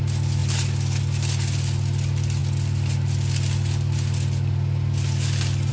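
Aluminium foil crinkling in short rustles as it is pressed and folded over a tray, over a loud, steady low hum.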